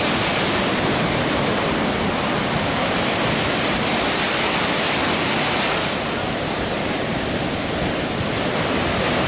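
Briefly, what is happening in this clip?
Ocean surf breaking and washing in continuously over a shallow sandy shore, a steady rush of white water that eases briefly a couple of times before building again.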